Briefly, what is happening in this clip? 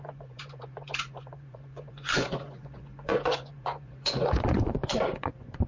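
Two Metal Fight Beyblade tops battling.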